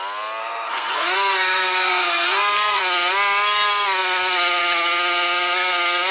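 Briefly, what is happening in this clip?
Small gas engine of a push-through band sawmill running at high speed while the blade cuts through the log, its pitch sagging and picking back up a few times as the cut loads it.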